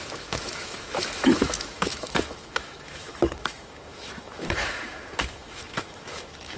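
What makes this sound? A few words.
axe chopping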